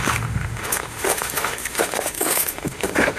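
Footsteps on gravel: a string of irregular crunching steps.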